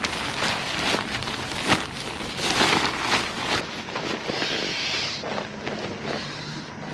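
Crinkly rustling of thin nylon fabric as a pump sack and an inflatable sleeping pad are handled and pressed, with a short hiss about halfway through.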